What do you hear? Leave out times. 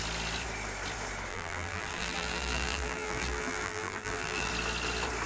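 Heavy diesel engines of a tipping dump truck and a road roller working close by.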